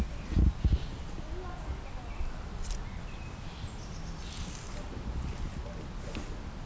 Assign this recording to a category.
Soundscapes > Nature